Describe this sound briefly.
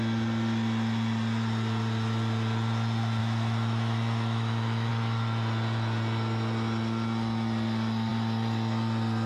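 Skid steer with a stump grinder attachment running at a steady high speed, a constant engine note with a whine above it.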